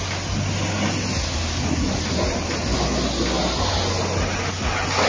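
Pressure washer jet spraying water against a car's wheel and lower body: a steady hiss of spray with a steady low hum underneath.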